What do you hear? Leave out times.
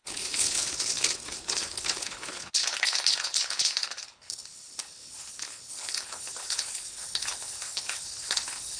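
Aerosol spray paint cans hissing as paint is sprayed onto a stencil.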